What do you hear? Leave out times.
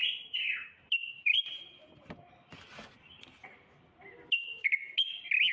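Common bulbul singing: quick bursts of slurred, falling whistled notes in two bouts.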